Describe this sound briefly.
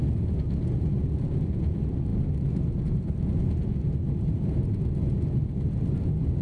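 Steady, loud, deep rumble of a Boeing 777's jet engines and the aircraft rolling on the ground, heard inside the passenger cabin.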